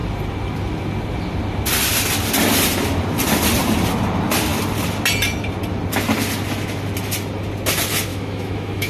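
Metal skimmer and spoon clinking and scraping against a large aluminium cooking pot as boiled goat meat is lifted out, with short rustling bursts from the aluminium foil the pieces are laid on. A steady low hum runs underneath.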